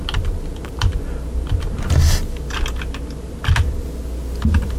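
Computer keyboard keys pressed a few times, faint scattered clicks, the loudest a little over one and a half seconds in.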